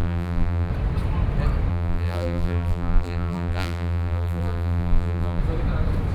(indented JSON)
{
  "title": "ZhongAn Park, Taipei City - Sitting in the Park",
  "date": "2014-05-05 15:08:00",
  "description": "Sitting in the Park, Traffic Sound, The sound of a group of chefs chatting, Environmental Noise",
  "latitude": "25.06",
  "longitude": "121.52",
  "altitude": "16",
  "timezone": "Asia/Taipei"
}